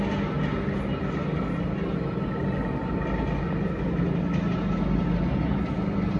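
Roundhouse turntable turning with a Class 03 diesel shunter on it: a steady low mechanical hum and rumble that keeps an even level.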